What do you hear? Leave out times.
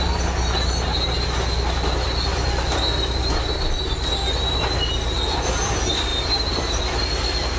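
Large crawler bulldozer working: its diesel engine runs steadily under load, and its steel tracks give a continuous high metallic squeal.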